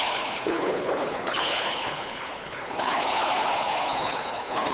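Racquetball rally: the ball is struck by racquets and hits the court walls, several sharp hits each ringing on in the echoing court.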